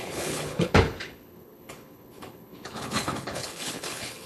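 Kitchen drawer and metal cutlery rattling while someone searches for a fork, with a sharp knock about a second in and a run of clatter near the middle.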